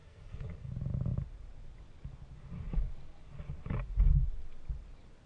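Low thumps and knocks from a kayak hull as it is paddled. A rumble comes about a second in, then a run of short knocks in the second half, the loudest about four seconds in and a sharp one near the end.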